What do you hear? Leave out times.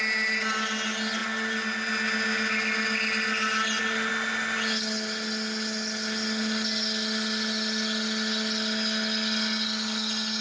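CNC router spindle milling marble with a water-cooled bit: a steady motor hum under a continuous grinding cutting noise.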